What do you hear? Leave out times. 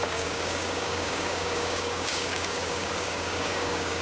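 SIFOR 414 forestry harvester running steadily, its four-cylinder engine and hydraulics working the boom and felling head, with a steady whine that wavers and dips briefly now and then.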